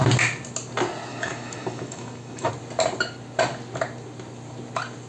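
A dozen or so irregular small clicks and taps as the plastic housing of an AquaReef Pro2 reef LED light is handled and probed for a way to open it, over a faint steady low hum.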